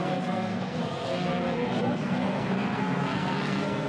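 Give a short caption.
Several banger racing cars' engines running and revving together, their notes wandering up and down.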